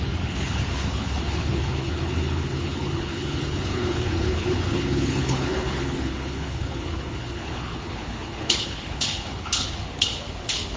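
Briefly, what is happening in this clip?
Road traffic.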